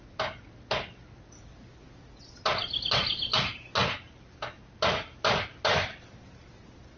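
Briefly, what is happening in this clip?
Birds calling in trees.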